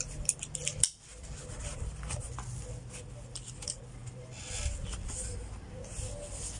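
Handling noise from a nylon tactical pouch: a few sharp plastic clicks from its clip about half a second in, the last the loudest, then soft rustling of the fabric with occasional small clicks as a pocket is opened.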